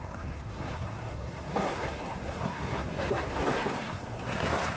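Shoreline ambience on the camera microphone: a steady low rumble under a noisy wash of water sound.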